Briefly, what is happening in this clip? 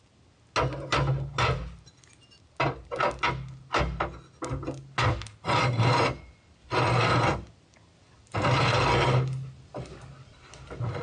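Rusty parts of an old sheet-metal and cast-iron parlour wood stove being worked loose and handled: irregular scraping, rubbing and knocking of rusted metal.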